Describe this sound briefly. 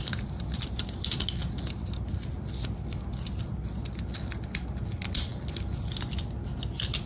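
Small plastic Transformers ambulance toy being folded from robot to car by hand: irregular sharp clicks and snaps of its joints and panels.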